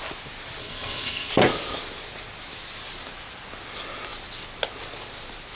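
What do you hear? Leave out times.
Leather Sperry Top-Sider boat shoes being worked by a foot: irregular scuffing, rubbing and light taps of leather and sole.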